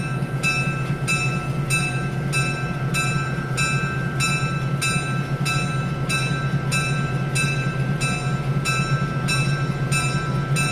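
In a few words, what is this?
diesel locomotive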